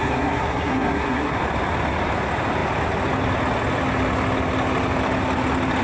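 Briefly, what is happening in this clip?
Volvo D13C 500 hp turbo-diesel straight-six of a Volvo FH tractor unit idling steadily.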